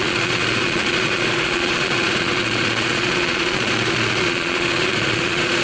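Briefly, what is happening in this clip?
Claas Jaguar self-propelled forage harvester running under load while chopping silage corn, with the tractors pulling its silage trailers alongside. It makes a steady machine drone with a held whine and a low, regular pulsing.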